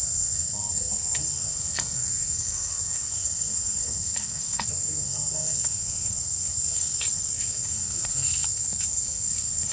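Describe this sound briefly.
Steady high-pitched drone of forest insects, unbroken throughout, over a low rumble. A few sharp clicks cut through it.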